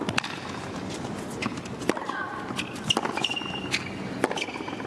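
Tennis rally on a hard court: sharp strikes of the ball on the rackets, roughly one a second, with ball bounces in between, over the murmur of the arena crowd.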